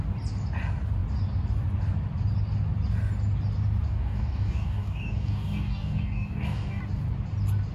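Outdoor ambience: a steady low hum with a few faint bird chirps.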